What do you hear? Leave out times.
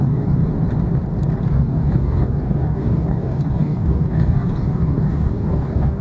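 Airbus A330-300's Rolls-Royce Trent 700 jet engines heard from inside the cabin over the wing, spooling up for take-off.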